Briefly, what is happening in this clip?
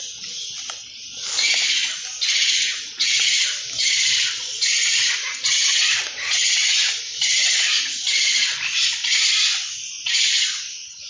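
Animal calls.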